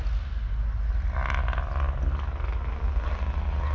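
The Thornycroft Antar Mk3's Rolls-Royce 16.2-litre supercharged eight-cylinder diesel is running, a low, steady engine note. About one and a half seconds in, a brief higher-pitched sound rises over it for about half a second.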